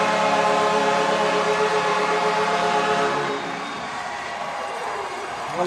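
Ice hockey arena goal horn sounding a steady multi-note chord after the home team's overtime winner. It fades out about three seconds in, leaving crowd noise.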